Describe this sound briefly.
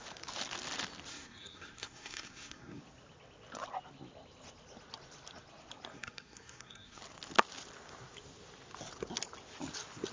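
Dogs crunching raw baby carrots.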